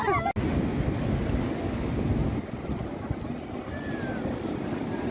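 Sea surf breaking and washing around a floating pontoon bridge, a steady rushing noise, with wind buffeting the microphone. Voices are heard only briefly at the start and cut off abruptly just under half a second in.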